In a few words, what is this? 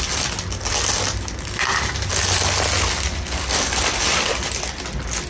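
plastic packaging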